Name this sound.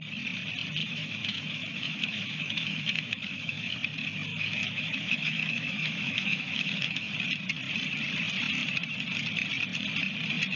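river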